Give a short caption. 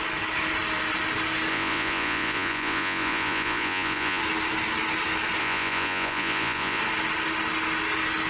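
Rose engine lathe with its motor-driven cutter running steadily, taking a light cut in African blackwood: a steady hum under a hiss.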